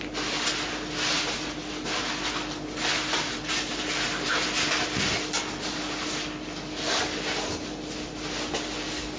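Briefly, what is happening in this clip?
A folded Xiaomi umbrella and its packaging being handled: fabric and plastic rustling with scattered clicks and knocks.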